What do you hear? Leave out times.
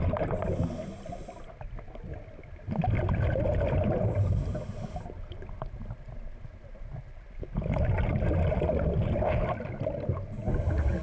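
Scuba diver breathing through a regulator underwater: a hiss on each inhalation.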